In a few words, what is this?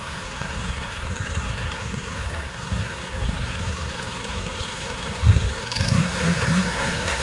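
SUV engine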